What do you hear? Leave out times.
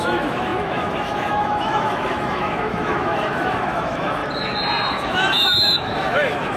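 Short, high referee-whistle blasts ringing over steady arena crowd chatter and shouting.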